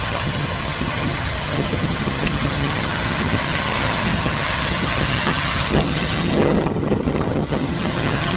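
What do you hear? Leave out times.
Cars and a city bus driving through deep floodwater on a street, their tyres throwing up water in a continuous rushing splash.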